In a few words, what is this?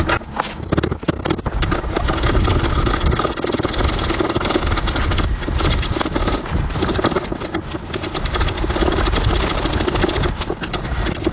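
ratchet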